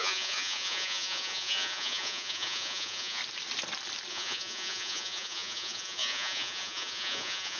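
Soy-marinated beef slices frying in hot oil in a steel wok, a loud, steady sizzle, with a metal spatula scraping and stirring the meat in a few short strokes.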